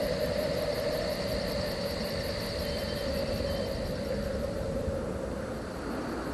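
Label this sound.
owl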